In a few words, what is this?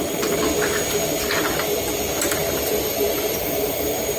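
machine hum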